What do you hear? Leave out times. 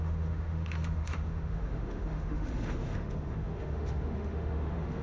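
A vehicle engine running with a steady low hum, its pitch wavering slightly, under a few sharp clicks as cats eat wet food from plates.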